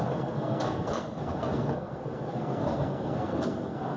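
A steady mechanical rumble and rattle, with several sharp knocks of iron bars and picks striking lumps of coal and stone.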